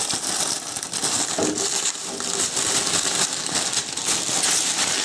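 Clear plastic bags and sheets crinkling and rustling as they are handled, a continuous crackle of many small irregular crackles.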